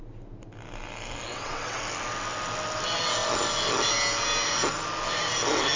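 A click, then an angle grinder grinds into a weld bead on a steel pipe from about half a second in, with a steady whine over the grinding noise as it grows louder. The grinder is gouging out porosity in the weld a little at a time, so as not to cut down into the root pass.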